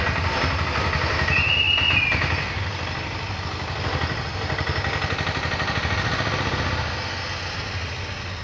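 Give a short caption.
Steady street traffic noise.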